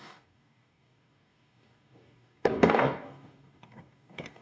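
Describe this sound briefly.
Steel transmission gears from a Maico 500 gearbox clinking and clattering as they are handled, slid off their shaft and set down on a wooden workbench.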